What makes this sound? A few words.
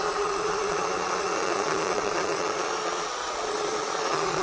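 chainsaw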